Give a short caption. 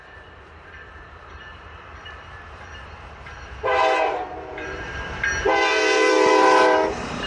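Norfolk Southern diesel freight locomotive sounding its air horn for a grade crossing.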